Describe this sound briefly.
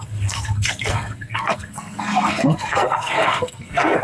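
Shallow muddy pond water sloshing and splashing under a hand, a string of soft, irregular swishes, as a man gropes for fish under a mud bank.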